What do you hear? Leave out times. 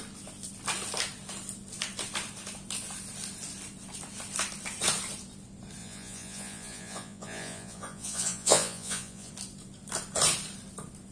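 Hands breaking and picking dried cow-dung crust off a clay pot: irregular crackles, clicks and small knocks as clods crumble and drop onto paper and the tiled floor.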